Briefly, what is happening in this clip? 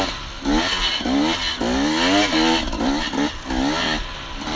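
Single-cylinder enduro dirt bike engine under a rider's throttle, revving up and down in quick rises and falls as the bike is ridden over a rough dirt track.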